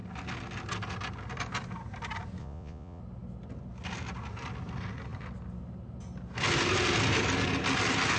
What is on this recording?
Sound effects > Objects / House appliances
Lazy Susan Revolving Tray
This is a "Lazy Susan" revolving tray or spinning platter. Standard kitchen device being spun around.
domestic-sounds, kitchen, platter